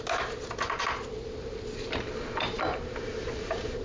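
Light metallic clinks and taps from a gloved hand handling the internal parts of a Ford C6 automatic transmission's open case, a cluster in the first second and a few more late on.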